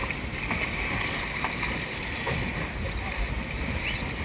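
Steady rumble of a charter boat's engine idling at sea, with a few faint knocks from kayaks being handled on deck.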